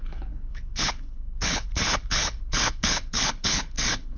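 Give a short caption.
1K grey primer spraying from a SprayMax aerosol can in about eight short hissing bursts in quick succession, the primer going on in light dusting passes.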